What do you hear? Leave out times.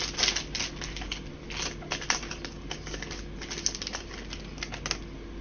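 Foil wrapper of a Yu-Gi-Oh! Legendary Duelists: Magical Hero booster pack crinkling and crackling as it is torn open by hand.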